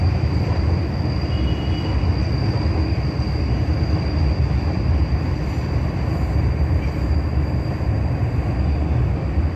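Kolkata Metro train running past on an elevated viaduct: a steady low rumble of the train rolling on the rails, with a thin high whine held throughout.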